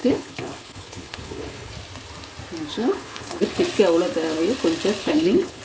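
Wooden spatula stirring and scraping mashed potato in a non-stick frying pan, with the food sizzling in hot oil and small scrapes and clicks throughout.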